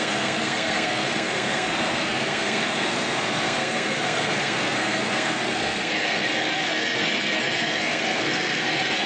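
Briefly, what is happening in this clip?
Ridgid Pro Pack 4.5-gallon wet/dry shop vac running steadily and loudly, its floor nozzle sucking up sawdust and roofing nails from a concrete floor.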